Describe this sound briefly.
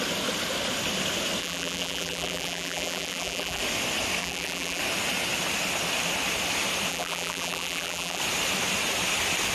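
Steady rushing of a small woodland creek spilling over rock ledges and small falls, slowly growing louder.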